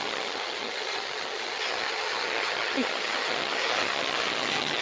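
Sea surf washing steadily over a rocky boulder shore, with one brief knock about three seconds in.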